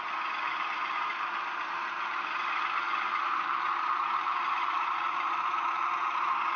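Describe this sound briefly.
Diesel engine sound from a DCC sound decoder in a model diesel locomotive, running steadily through the locomotive's small speaker as it hauls a train of vans.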